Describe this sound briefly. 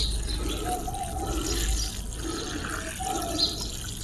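Water sprinkling from a watering can's rose onto a tub of garden soil and vermicompost, soaking the soil; faint and steady.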